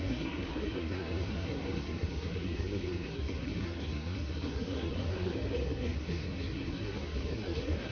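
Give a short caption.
Freight cars of a manifest train rolling past: a steady rumble and clatter of steel wheels on the rails, with occasional brief wheel squeals.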